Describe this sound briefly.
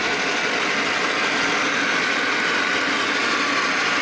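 3D-printed radio-controlled model T-34 tank driving through grass.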